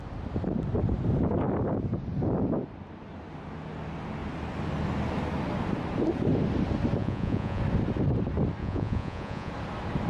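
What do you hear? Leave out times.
City street traffic with wind gusting on the microphone, rising and falling in irregular surges.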